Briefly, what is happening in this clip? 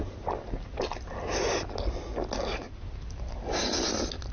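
Close-up mouth sounds of a man eating black-bean-sauce noodles (jjajangmyeon): wet chewing and smacking, with noodles slurped in several times.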